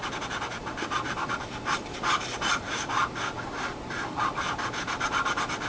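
Felt-tip marker scratching on paper in many quick, short strokes, faint and steady, a little louder about one and a half to two and a half seconds in.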